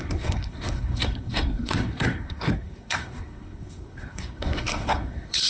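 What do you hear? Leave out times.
Small precision screwdriver backing screws out of a laptop's plastic bottom cover: faint, irregular clicks, ticks and light scrapes of the bit in the screw heads and against the case.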